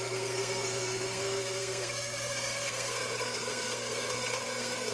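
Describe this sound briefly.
Large bandsaw running steadily while its blade cuts a round bowl blank out of a bark-on ash half-log, the tone of the cut changing a few times as the log is turned around the circle.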